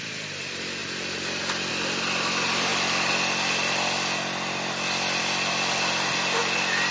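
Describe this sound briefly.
Small gas engine of a manual portable band sawmill running steadily while the blade cuts through a hemlock log.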